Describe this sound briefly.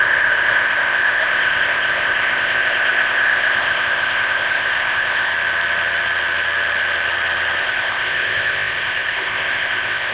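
Paramotor engine and propeller running steadily at cruise power, heard close up in flight.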